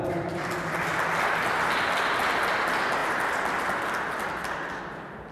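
Audience applauding, a dense clapping that swells in the first second, holds steady and then fades out over the last second or so.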